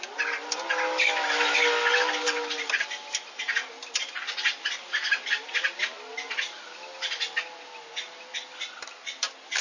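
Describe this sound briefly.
Hand tools and loose metal parts clinking and tapping against a car's stripped steel front end, in many sharp clicks.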